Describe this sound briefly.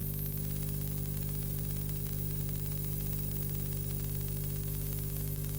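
Steady electrical mains hum with a layer of hiss, unchanging throughout.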